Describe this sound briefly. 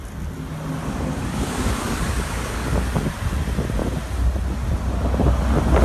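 Wind buffeting the microphone of a camera carried on a moving road bicycle.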